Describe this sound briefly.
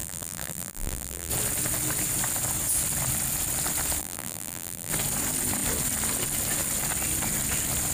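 Pot of soup with cassava leaves boiling, a steady bubbling and pattering with small scattered pops.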